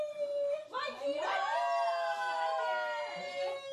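People's voices holding a long, drawn-out note that slowly falls in pitch, broken once about a second in, with a second voice joining in the middle.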